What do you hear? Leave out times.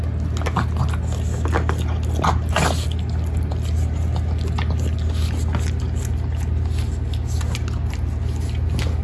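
Plastic treat puzzle being worked by a Boston Terrier puppy.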